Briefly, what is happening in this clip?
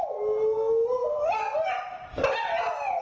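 A hound and a poodle howling together, two long wavering voices overlapping almost without a break. It is their response to a phone's missed-call alert.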